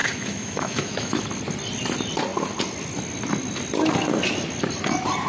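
Tennis rally on a hard court: sharp pops of racket strings hitting the ball and of the ball bouncing, with players' footsteps between them. The loudest hit comes about three and a half seconds in.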